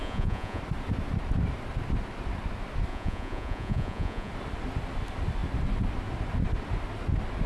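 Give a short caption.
Wind buffeting the microphone: an irregular low rumble that rises and falls.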